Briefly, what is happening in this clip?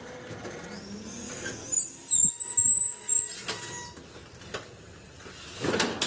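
Electric reach truck manoeuvring: motor whine over a steady hum.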